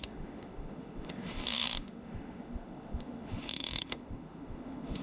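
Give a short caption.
Carp fishing reel ratcheting, a fast run of small clicks as a carp takes line on a run, with three louder brief hissing bursts.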